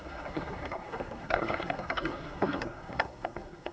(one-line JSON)
{"title": "Parque Eduardo VII, Lisboa, Portugal - Bamboo canes in a light wind recorded with a contact mic", "date": "2017-09-14 16:05:00", "description": "Intermittent wind through a stand of bamboo recorded with a contact mic attached to two of the canes.", "latitude": "38.73", "longitude": "-9.16", "altitude": "84", "timezone": "Europe/Lisbon"}